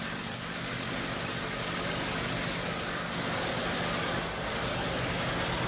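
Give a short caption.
Diesel-electric freight locomotive hauling empty hopper wagons up the grade.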